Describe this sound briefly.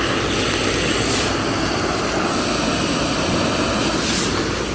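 Planet X gas canister stove's burner running under its pot, a steady loud hiss that starts right after it is lit.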